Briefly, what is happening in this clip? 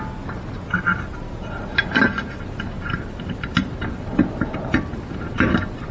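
Light clicking and rustling of hands fitting an H4 halogen bulb into the metal bulb mount of a glass headlight housing.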